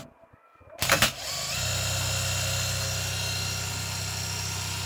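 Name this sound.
sewing machine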